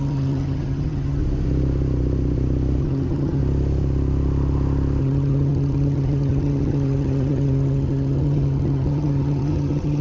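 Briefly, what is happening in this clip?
BMW R nineT's boxer twin with an Akrapovič full exhaust running at a steady cruise.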